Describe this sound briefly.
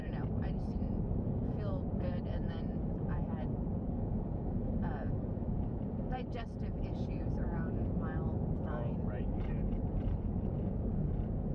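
Steady low road and engine rumble inside a moving car, with bits of conversation over it.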